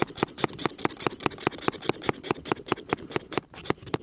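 Hand-pumped stainless-steel plunger milk frother being worked fast through hot milk, a rapid even rhythm of clicking strokes at about six a second as the milk froths.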